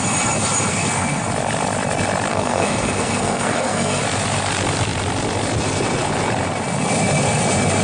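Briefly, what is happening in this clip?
Mil Mi-2 helicopter hovering close by: steady rotor noise with a thin, high-pitched turbine whine from its twin turboshaft engines running through it.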